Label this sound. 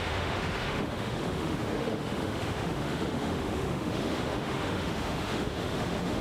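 wind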